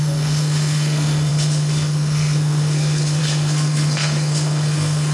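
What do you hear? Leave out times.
A steady low hum with a few faint, brief swishes of a paintbrush on watercolour paper.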